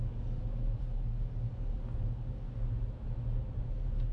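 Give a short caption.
Steady low rumble from a moving bicycle: wind buffeting the GoPro microphone and tyres rolling on asphalt.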